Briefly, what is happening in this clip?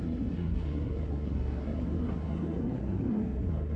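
Can-Am ATV engine running under way, its revs rising and falling with the throttle.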